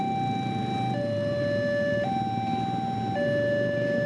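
Railway level-crossing warning alarm sounding its two-tone signal, a higher tone and a lower tone taking turns about every second, with the low noise of waiting motorbike traffic underneath. It is the warning that a train is approaching while the barrier is down.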